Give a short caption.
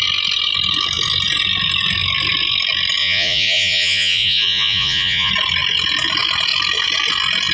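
Belarus 510 tractor's diesel engine running steadily under load while it drives a wheat thresher, with the thresher's rattle and whir mixed in.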